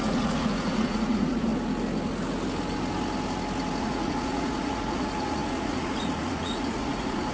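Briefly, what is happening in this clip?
Tracked pile driver's engine idling steadily between drives, an even hum with no hammer blows, while the post is being set plumb.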